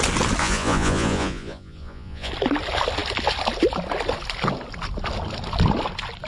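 Small redfish thrashing at the surface beside a kayak as it is landed by hand, water splashing and spattering. There is a brief lull about two seconds in, then more splashes and knocks.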